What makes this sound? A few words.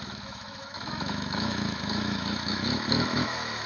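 motorbike engine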